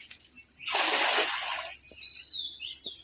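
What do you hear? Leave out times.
Steady high-pitched drone of insects in the vegetation, with a few bird chirps and several splashes in shallow canal water as a cast net is thrown and hauled.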